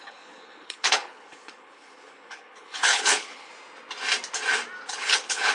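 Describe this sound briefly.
A round wick-type kerosene heater being lit by hand: a click.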